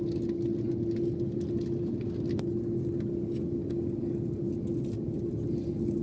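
Jet airliner heard from inside the cabin while taxiing: a steady low engine rumble with one constant hum running through it, and a few faint rattles.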